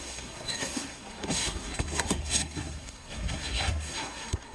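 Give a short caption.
Cardboard boxes and plastic wrap rustling and crunching as boxes of ceramic dishes are lifted, shifted and stepped on.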